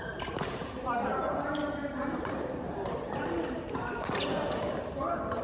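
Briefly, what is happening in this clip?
Badminton rally: sharp racket hits on a shuttlecock at irregular intervals.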